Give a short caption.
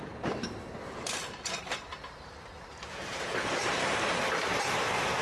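Freight tank cars rolling slowly on the rails: steel wheels grinding and clanking over the track, with a few sharp knocks and brief wheel squeals.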